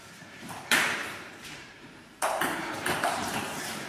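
Table tennis ball being hit: a sharp click about a second in, then a quick run of clicks from about two and a half seconds on, as in a rally.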